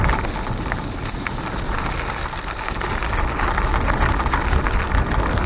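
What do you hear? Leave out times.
29er mountain bike tyres rolling over loose gravel: a steady crunching hiss with scattered small stone clicks, over a low rumble of wind on the microphone.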